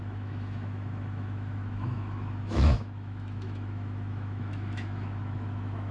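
Steady low electrical hum from the aquarium's equipment, with one short loud thump about three seconds in and a few faint ticks later.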